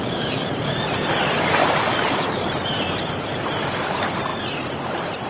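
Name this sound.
ocean waves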